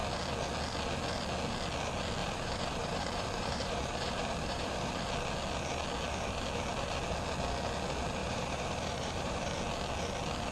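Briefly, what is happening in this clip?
Handheld propane torch burning with a steady, even hiss, its flame held against an aluminium soda can.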